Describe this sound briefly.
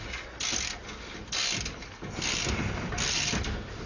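Hand ratchet clicking in repeated strokes as it turns a Torx bit on a long extension, backing out a Torx 50 bolt that holds a rear wheel bearing.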